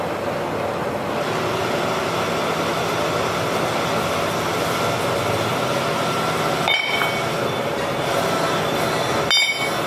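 Steady workshop machinery running, with two sharp, ringing clinks of steel about two and a half seconds apart near the end, as machined steel truck-axle pieces are set down among others on a pile.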